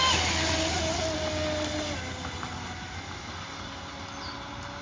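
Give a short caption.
Pro Boat Sonicwake 36 RC speedboat's brushless motor whining as the boat runs across the water.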